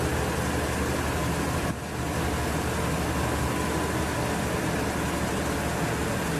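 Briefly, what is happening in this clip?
Cincinnati mechanical plate shear running with its electric drive motor and flywheel turning: a loud, steady machine hum.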